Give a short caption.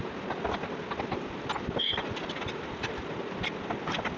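A hammer tapping quickly and irregularly on the edge of a solid mahogany door, knocking a mortise lock body and its front strip flush into the mortise.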